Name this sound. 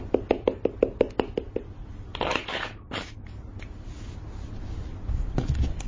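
tapping jar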